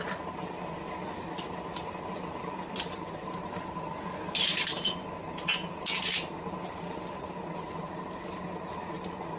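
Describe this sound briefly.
Scattered metal clinks and clanks of tools and tongs being handled against metal.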